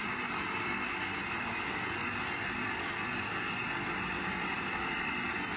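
Bench buffing motor running steadily, its cloth buffing wheel spinning against a plastic car headlight lens being polished, a continuous machine noise with a rushing hiss.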